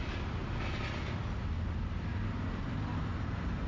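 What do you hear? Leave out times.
Steady street traffic noise: a continuous low rumble of passing vehicles with general bustle over it.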